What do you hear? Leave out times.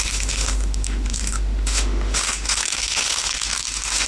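Plastic chocolate-bar wrappers being torn open and crinkled by hand, a dense crackling and rustling.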